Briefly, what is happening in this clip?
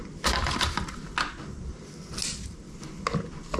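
Fresh dill being stripped and torn from its stems by hand: irregular soft rustles and small snaps, with a few sharper ticks.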